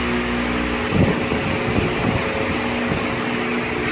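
Steady fan-like hum in the room, with a dull knock about a second in and a few faint taps from hands working on a steel stand frame.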